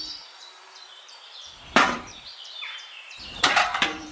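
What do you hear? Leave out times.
Miniature bricks clinking and tapping as they are set down one by one into a toy truck bed.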